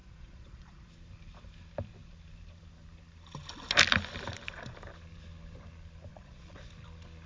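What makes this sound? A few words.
kayak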